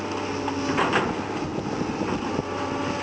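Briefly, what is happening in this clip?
Komatsu PC220 excavator's diesel engine running steadily while its bucket tears through brush and woody debris. Sharp cracks and snaps of breaking wood come several times.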